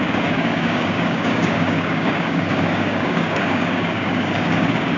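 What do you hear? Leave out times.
Steady low background noise with a faint hum.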